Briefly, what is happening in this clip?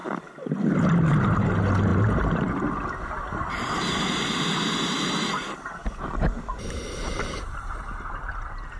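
Scuba diver breathing underwater through a regulator: a hiss as each breath is drawn.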